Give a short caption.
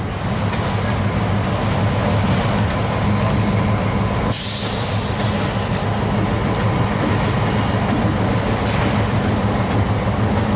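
Diesel-electric locomotive engines running as a train moves through the yard.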